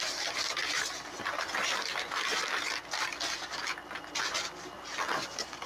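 Paintings being shuffled and stacked: irregular rustling and scraping, with a sharper knock about four and a half seconds in.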